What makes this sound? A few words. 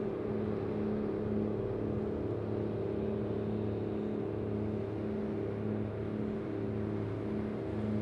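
ferry engine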